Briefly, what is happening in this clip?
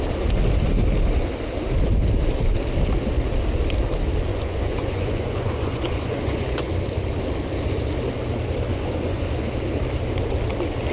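Shallow river water running over the rocks of a low weir, a steady wash, with low gusts of wind rumbling on the microphone now and then.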